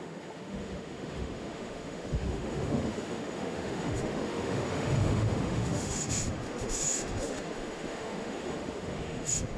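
Sea waves washing and breaking against concrete breakwater blocks, with wind buffeting the microphone. From about five and a half seconds in, a few short, high hissing scrapes come and go over it.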